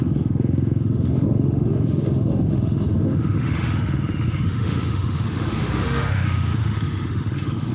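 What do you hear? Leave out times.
Strong wind buffeting the microphone, a steady low rumble.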